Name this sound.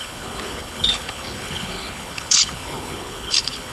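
insects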